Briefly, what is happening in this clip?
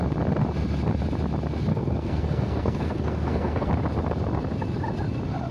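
A vehicle's engine running steadily as it drives along, a low drone, with wind rushing and buffeting over the microphone.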